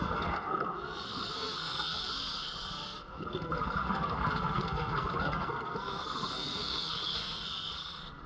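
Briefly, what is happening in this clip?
Scuba diver breathing through an open-circuit regulator underwater.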